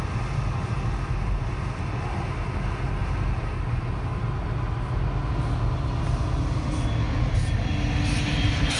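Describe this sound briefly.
Steady low rumble of a moving car, road and engine noise, heard from inside its cabin.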